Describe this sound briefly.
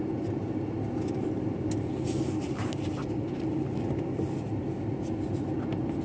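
Steady low engine and road rumble of a car heard from inside the cabin. For most of it the car sits stopped at a red light, idling.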